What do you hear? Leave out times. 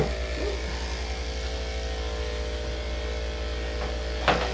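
Electric dog grooming clippers with a #5 blade running steadily as they shave through a dog's coat. A few sharp knocks sound over the hum.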